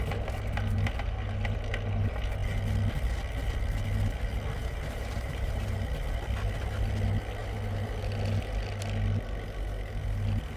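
Steady low engine-like rumble that swells and dips unevenly, with scattered crackling clicks over it.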